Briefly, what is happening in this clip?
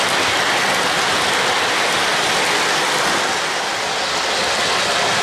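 O-gauge model passenger cars rolling past on three-rail track.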